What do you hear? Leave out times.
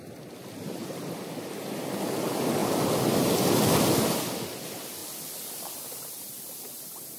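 Ocean surf breaking against the shore.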